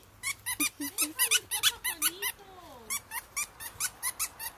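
Squeaky dog toy squeezed over and over, several short high squeaks a second. For the first three seconds a lower sliding voice-like sound runs under the squeaks.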